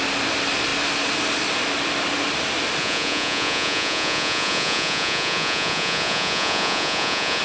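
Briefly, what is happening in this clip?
Jet engines of a landing Boeing 777-300ER airliner.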